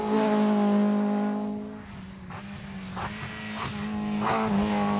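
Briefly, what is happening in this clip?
Two rally cars at full throttle.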